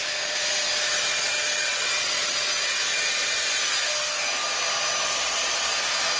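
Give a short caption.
Handheld 5-in-1 hot air styler, a Dyson Airwrap lookalike, blowing steadily: a constant rush of air with a thin, steady motor whine.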